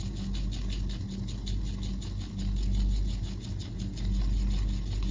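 Paintbrush stirring paint round a palette well, a soft quick scratching of small strokes, over a steady low hum.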